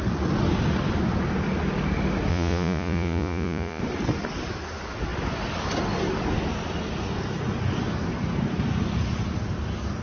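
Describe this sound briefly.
Motor scooter riding through street traffic: its small engine running steadily, with road and wind noise and other motorbikes and cars passing.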